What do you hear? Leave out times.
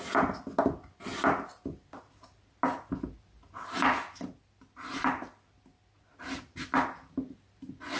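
Kitchen knife chopping peeled green papaya into chunks on a bamboo cutting board.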